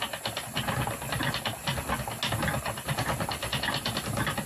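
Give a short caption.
Wooden treadle spinning wheel running as yarn is spun, its flyer and treadle making a rapid, even clatter.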